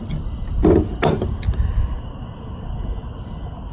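Two short clicks from handling the parts of a field-stripped Smith & Wesson M&P 2.0 pistol, about a second in and close together, then only a faint steady background.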